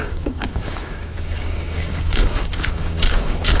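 Hand pepper grinder being twisted, cracking peppercorns in short crunching strokes about three a second, starting a little over two seconds in.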